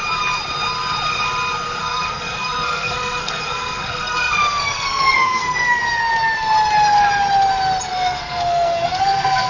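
Fire engine sirens heard from inside the cab. One siren gives a steady whine that slides down in pitch through the second half. A second siren tone pulses on and off about twice a second, over the low rumble of the truck under way.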